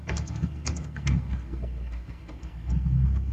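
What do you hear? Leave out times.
Typing on a computer keyboard.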